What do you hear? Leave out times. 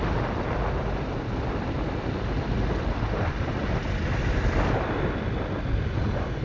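Honda CRF motorcycle running steadily under way, its engine and road noise mixed with wind buffeting the microphone.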